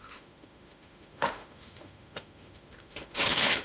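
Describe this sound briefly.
Paper fast-food packaging rustling and crinkling in two long stretches as McDonald's fries are tipped out of their carton. Quieter eating sounds follow, with a sharp click and a short rustle later on.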